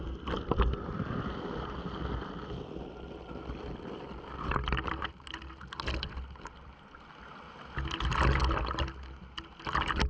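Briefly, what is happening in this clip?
Sea water sloshing and splashing in irregular surges.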